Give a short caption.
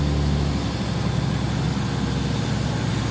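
Diesel engine of a passenger train running steadily, heard from on board.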